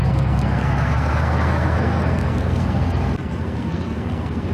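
Steady low rumble with a hiss of outdoor background noise, easing slightly about three and a half seconds in.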